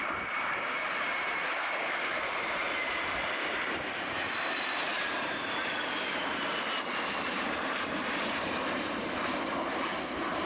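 Three Panavia Tornado jets, each with two RB199 turbofans, flying past in formation: loud, steady jet noise. A high engine whine falls in pitch over the first five seconds or so as the formation goes by.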